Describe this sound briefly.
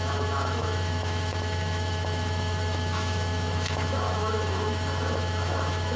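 A steady low electrical hum.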